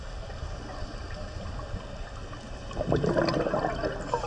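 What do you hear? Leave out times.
Scuba diver breathing through a regulator underwater.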